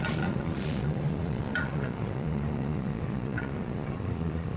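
Three light metallic clinks from the metal parts of a Singer 81A1 overlock sewing machine being handled during threading, each ringing briefly. A steady low hum runs underneath.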